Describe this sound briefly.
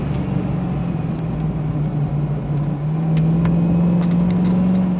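Chevrolet Z71 pickup truck's engine, heard from inside the cab over steady tyre and road noise.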